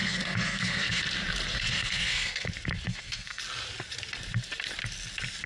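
Hockey skate blades scraping and carving on outdoor ice, a loud steady hiss for about the first two and a half seconds. After that the hiss drops away and leaves a run of sharp, irregular clicks and knocks of sticks and puck on the ice.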